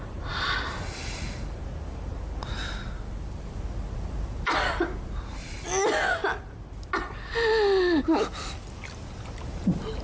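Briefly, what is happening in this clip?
A young woman's non-speech vocal noises: soft breathy gasps.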